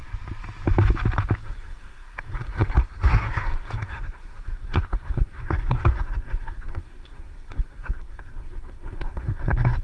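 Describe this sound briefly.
Bicycle riding over a rough dirt and gravel track. Wind rumbles on the camera microphone, with frequent rattles and knocks from the bumps.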